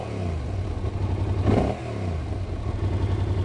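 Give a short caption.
Yamaha TDM 900's parallel-twin engine idling steadily, with the throttle blipped in two clusters.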